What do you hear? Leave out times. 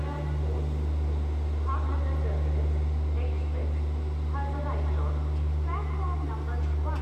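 A train at a railway station running with a steady low drone.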